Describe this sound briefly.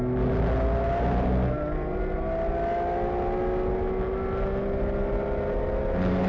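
BMW E46 M3 race car's straight-six engine under full throttle, heard from inside the cockpit over loud wind and road noise, its revs climbing slowly and steadily.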